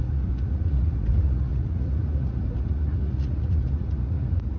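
Steady low rumble of road and engine noise inside a moving vehicle on the highway.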